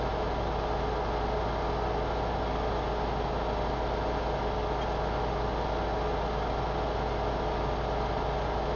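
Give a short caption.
T-150K tractor's YaMZ-236 diesel running steadily at raised speed.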